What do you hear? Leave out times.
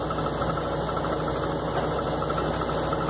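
Crawler-mounted anchor drilling rig running steadily while drilling with casing and rod: its engine and hydraulics give a loud, even drone with no breaks.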